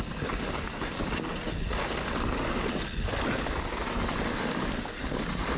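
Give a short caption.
Mountain bike riding down a dirt trail: tyres rolling on dirt and roots, with constant knocks and rattles of the chain and frame over bumps and wind rumbling on the microphone.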